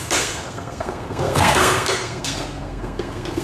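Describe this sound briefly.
About eight short, sharp scraping rips as faulty LED backlight strips are pulled off the TV's metal back panel.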